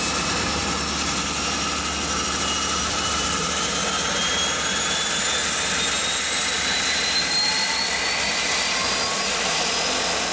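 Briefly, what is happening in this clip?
Turbine engine of a de Havilland Canada DHC-3 Otter floatplane running at the dock.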